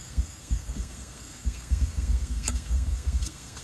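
Outdoor ambience by a pond: a steady high-pitched insect trill over irregular low rumbling thumps on the microphone, with a few faint clicks.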